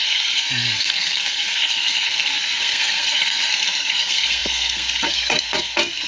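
Chicken pieces sizzling steadily as they fry in their own rendered fat in a pan. From about four and a half seconds in, the sizzle is joined by a quick series of sharp knocks, about three a second, as a utensil stirs the chicken in the pan.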